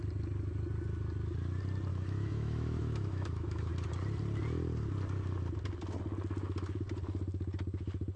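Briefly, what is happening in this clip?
Small air-cooled four-stroke single-cylinder pit bike engine with an aftermarket full exhaust, running steadily at a low, even throttle as the bike rides a gravel dirt track.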